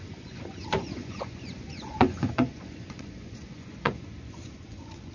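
Fishing net being hauled and shaken over the side of a small boat: water splashing and dripping off the net, with a handful of sharp slaps and knocks about a half, two and three and a half seconds in.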